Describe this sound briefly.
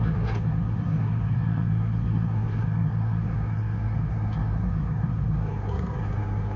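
Caterpillar E120B excavator's diesel engine idling steadily.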